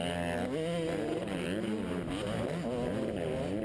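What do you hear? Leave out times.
Motocross bike engine at racing load, its revs rising and falling over and over as the rider accelerates, shifts and backs off around the track. It is loud and close, as heard from a camera riding on the bike or rider.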